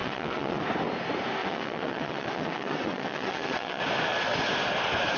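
Twin turbofan engines of a British Airways Embraer E-jet on final approach, a steady jet noise that grows louder and brighter in the last couple of seconds as the aircraft nears. Wind buffets the microphone throughout.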